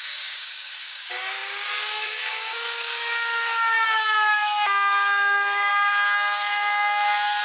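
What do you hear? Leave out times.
Hand-held power tools sanding and shaping the edges of round holes in a wooden panel. For most of the time a steady, hissing abrasion of a sanding drum on wood.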